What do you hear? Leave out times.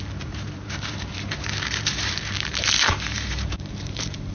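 A soapy natural car sponge being squeezed and torn apart by hand: irregular crackling, tearing sounds in bursts, with several sharp snaps.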